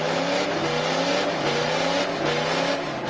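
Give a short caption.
Pickup truck engine revving hard through a burnout, the revs rising and dipping over and over, over the hiss of the rear tyres spinning on the pavement.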